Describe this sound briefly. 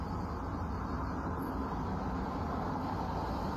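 Recorded city street ambience.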